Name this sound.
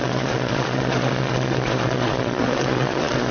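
car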